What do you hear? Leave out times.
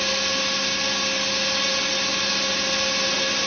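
Friction stir welding machine running.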